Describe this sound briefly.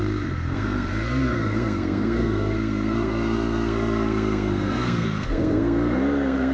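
KTM 250 XC-F dirt bike's single-cylinder four-stroke engine under race load, revving hard, its pitch climbing and dropping again and again as the throttle is opened and closed.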